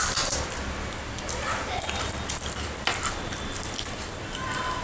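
A mouthful of rice and potato masala curry being chewed, with sharp wet clicks just after the start and again about three seconds in, and fingers squishing rice and curry together on the plate.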